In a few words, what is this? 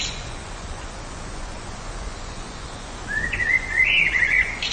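bird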